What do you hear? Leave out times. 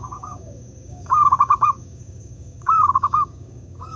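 Zebra dove (perkutut) cooing.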